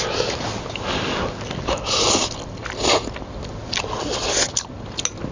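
Ramen noodles being slurped from the bowl, several short slurps a second or so apart, with eating sounds in between.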